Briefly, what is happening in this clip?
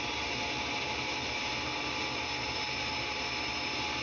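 Cabinet table saw running at full speed with a steady whine while a flat workpiece is pushed along the fence through the blade.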